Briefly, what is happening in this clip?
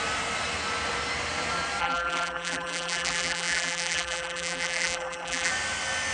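The Shockwave semi truck's three jet engines running while the truck stands still. It is a steady rushing turbine noise with a high whine that creeps slowly up in pitch.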